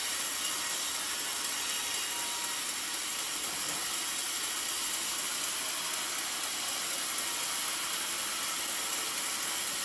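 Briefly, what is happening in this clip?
Band sawmill running and cutting a mahogany log into planks.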